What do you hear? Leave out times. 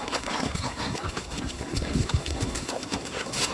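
A puppy and ponies crunching raw carrot pieces close to the microphone: a run of crisp crunches and clicks.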